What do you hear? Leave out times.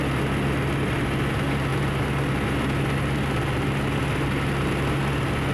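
Steady drone of a small aircraft's engine, heard from inside the cabin, with a strong low hum that holds an even pitch and level throughout.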